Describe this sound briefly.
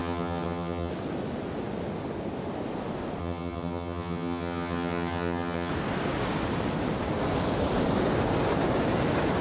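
Mediterranean surf breaking and washing up a sandy, rocky beach.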